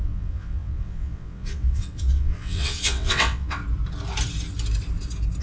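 Engine oil dipstick being pushed down its metal tube and drawn back out, with light metallic clicks and scraping, and a cloth rag rubbed over it to wipe it. The clicks start about one and a half seconds in and are thickest about halfway through.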